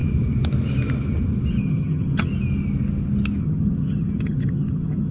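Outdoor ambience: a steady low hum with scattered light clicks and faint, high chirping calls.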